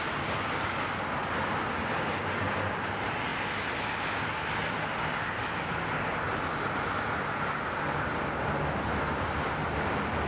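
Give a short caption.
Dense multi-lane highway traffic running steadily: an even, continuous wash of tyre and engine noise.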